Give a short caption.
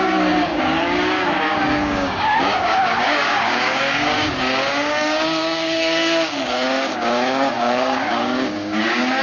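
Two BMW drift cars running in tandem, their engines revving hard up and down as the throttle is worked, with tyres squealing and scrubbing sideways.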